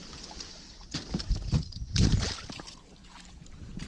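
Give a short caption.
Water splashing and sloshing around a kayak, with a few low thumps on the hull.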